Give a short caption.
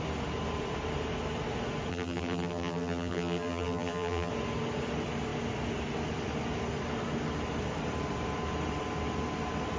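Engine and hydraulic pump of a Horyong PE700 66 m truck-mounted ladder lift running steadily: a continuous drone with faint whining tones that come and go.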